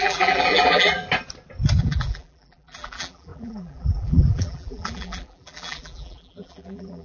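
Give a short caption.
Krag-Jorgensen rifle being loaded by hand: a long run of small metallic clicks and rattles as cartridges and the action are worked, with a few dull thumps of the rifle being handled.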